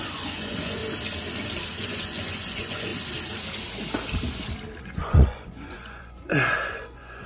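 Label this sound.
faucet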